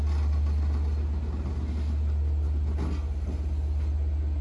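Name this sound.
diesel locomotive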